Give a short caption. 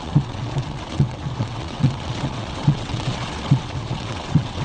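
Windshield wipers sweeping in heavy rain, heard from inside the car.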